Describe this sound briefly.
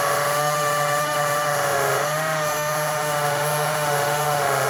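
Ported Homelite two-stroke chainsaw running at full throttle on a stock chain, cutting through a large log.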